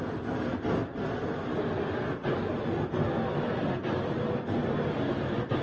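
Propane shrink-wrap heat gun running with a steady rushing noise as its flame heats the plastic wrap over a boat to shrink it tight.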